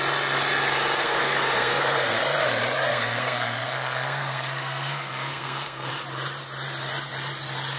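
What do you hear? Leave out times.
Turbocharged diesel engine of an International Harvester pulling tractor at full power, dragging a weight-transfer sled.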